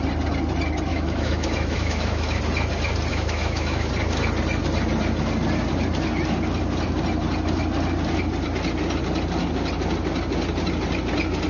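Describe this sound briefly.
Tractor engine running steadily while driving a Dashmesh paddy thresher, the thresher's drum and fan turning as straw is threshed and blown out.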